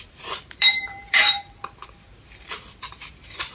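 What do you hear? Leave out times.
Hard slate cubes being handled and cleaned: soft scraping and rubbing between sharper clinks as the pieces knock together.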